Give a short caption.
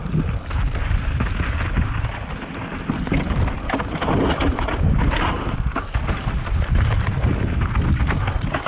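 Mountain bike descending a dirt trail: tyres rolling over dirt and stones with a steady low rumble, and the bike clattering and knocking over bumps many times.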